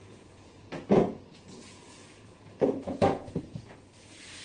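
Kitchen handling sounds: a sharp knock about half a second in, then a quick run of knocks and clinks around two and a half seconds in, as things are put down and moved about on a kitchen worktop.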